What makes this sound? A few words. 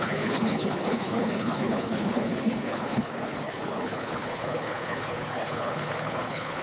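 wheel loader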